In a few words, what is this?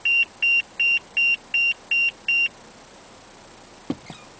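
car engine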